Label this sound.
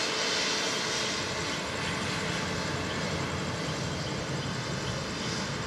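jet engine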